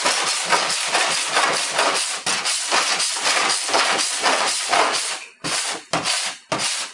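Body file rasping back and forth across an aluminum body panel, filing off the remains of a welded-on pull nail after a dent pull. The strokes come fast and close together, then become shorter and separate from about five seconds in.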